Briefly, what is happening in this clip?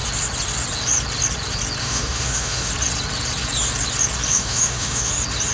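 Hot air rework station set to 480 degrees, blowing hot air onto a chip on a circuit board to loosen it. It makes a steady rush of air with a high, wavering whistle.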